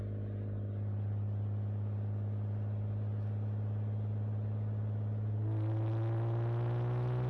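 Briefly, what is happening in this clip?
Exhaust of a 1971 Opel Commodore A GS's 2.8-litre straight-six, recorded right at its twin tailpipes while driving. It runs at a steady low note.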